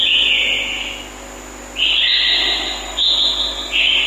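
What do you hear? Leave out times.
A bird calling in a series of short high phrases, each stepping down in pitch, with brief silent gaps between them.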